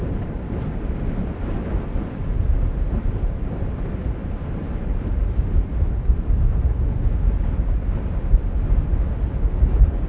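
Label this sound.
volcanic eruption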